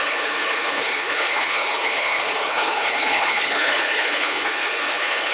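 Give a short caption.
Electric bread slicer running steadily, its blade sawing through a fresh loaf of bread.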